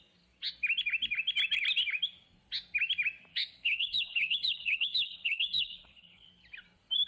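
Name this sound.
bulbul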